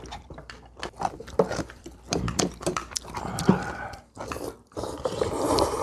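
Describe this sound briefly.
Tableware clatter during a family meal: a metal ladle and spoons clinking against a stainless steel pot and ceramic bowls as noodle soup is served, chopsticks clicking, and eating sounds, with brief low voices.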